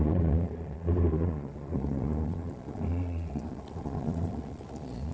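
A loud thunderclap breaks suddenly and rolls on as a low, uneven rumble, with rain falling.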